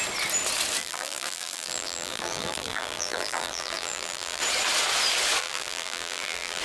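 Outdoor garden ambience: small birds chirping in short high notes, with rustling of dry branches and twigs and a few sharp crackles from a small fire of dry twigs burning in a metal barrel.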